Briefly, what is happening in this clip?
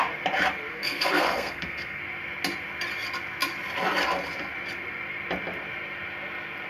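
A metal spoon scraping and stirring soft cooked grated carrots in an aluminium pressure-cooker pot, in irregular strokes with an occasional clink against the metal, over a steady low hiss. The carrots are being stirred while the last of the cooking water dries off.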